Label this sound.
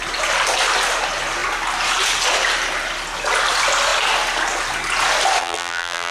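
water splashing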